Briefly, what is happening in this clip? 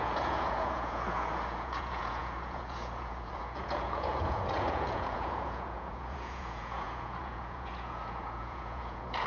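Ice hockey rink sound: skates scraping the ice and sticks and puck clacking in play, over a steady low hum.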